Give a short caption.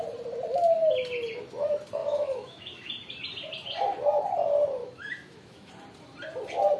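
Spotted doves cooing.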